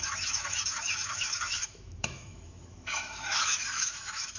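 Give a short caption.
A spoon stirring a thick mixture of cacao powder and hot coffee round a stainless steel saucepan, scraping steadily against the pan's base and sides.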